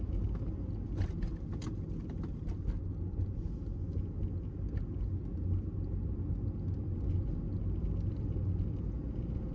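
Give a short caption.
Car driving on a paved road: a steady low rumble of engine and tyre noise heard from inside the cabin.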